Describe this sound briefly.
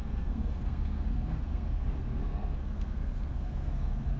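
Toyota Land Cruiser's engine and tyre noise heard from inside the cabin while driving on a highway: a steady low drone.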